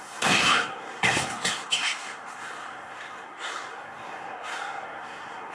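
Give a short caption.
A 34 kg sledgehammer slammed down onto a tyre.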